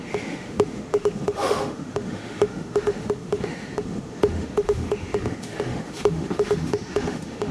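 A man breathing hard during a set of squats and push-ups, with one loud breath about two seconds in, over a run of short low pips and sharp clicks.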